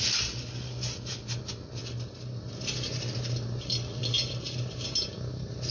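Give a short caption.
Dry spaghetti strands clinking and rattling against the rim of a steel pot as they go into boiling water, over a steady low hum.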